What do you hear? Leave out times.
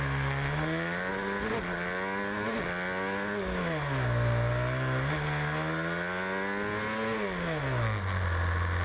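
Supermoto motorcycle engine heard from on the bike, revving up and dropping back again and again as it accelerates out of corners and backs off into them.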